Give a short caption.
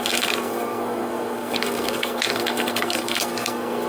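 Grated cassava being stirred into a runny egg-and-milk batter in a glass bowl.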